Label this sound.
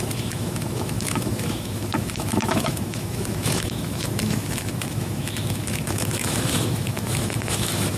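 handling noise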